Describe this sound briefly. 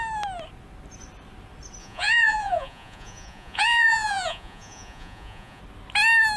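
Domestic cat meowing: a run of about seven long, drawn-out meows.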